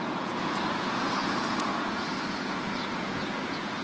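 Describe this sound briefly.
Steady distant engine rumble of a Class 153 single-car diesel railcar pulling away from the station towards the closed level crossing.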